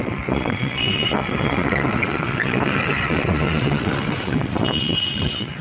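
Road traffic noise heard from a moving two-wheeler: a steady rumble of engines and tyres, with short high-pitched beeps about a second in and again near the end.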